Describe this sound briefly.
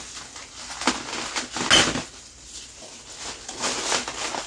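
Light handling noise from a syringe being worked in the fill hole of a plastic sand art lamp frame.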